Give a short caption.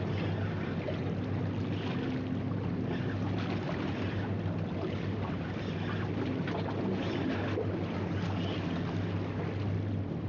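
Water washing against jetty rocks and wind on the microphone, over the steady drone of a boat engine out on the pass.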